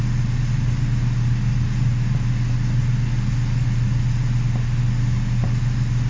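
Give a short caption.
A steady low hum runs throughout, with a few faint light ticks over it.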